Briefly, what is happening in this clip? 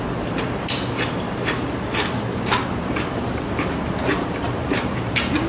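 Close-up eating sounds: a person chewing dry smoked pork and rice, irregular crisp clicks and crunches with a few louder snaps, and fingers picking at the food on a tray.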